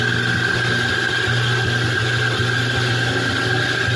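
Espresso machine steam wand running: a steady high-pitched squeal over a hiss.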